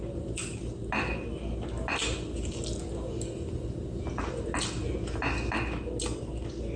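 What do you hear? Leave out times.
A metal fork clinking and scraping against a ceramic plate while picking through fish, about seven sharp clinks spread out unevenly, over a steady low hum.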